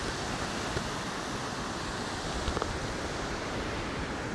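Steady rush of a mountain torrent, with two short clicks about one and three seconds in.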